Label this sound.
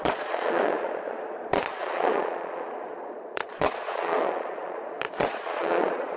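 firework cake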